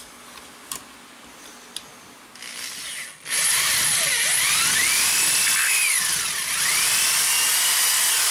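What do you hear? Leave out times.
A few light clicks and taps.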